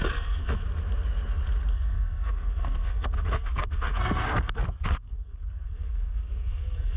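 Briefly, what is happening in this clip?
Heavy wind rumble on the microphone while gliding fast over smooth black ice, with the hiss and scrape of blades on the ice.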